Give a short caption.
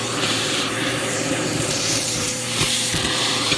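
Vacuum cleaner running with a steady motor hum while its hose and crevice tool suck up a pile of dust, lint and small hard debris, which crackles and rattles as it goes up the hose.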